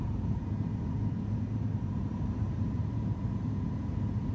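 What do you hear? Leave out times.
Helicopter engine and rotor noise heard inside the cabin in flight: a steady low drone with a thin, constant whine above it.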